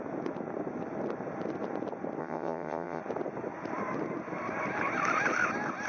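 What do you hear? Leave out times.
Electric RC racing outrigger boats at full speed, the high whine of their motors and propellers wavering up and down in pitch as the hulls hop over choppy water.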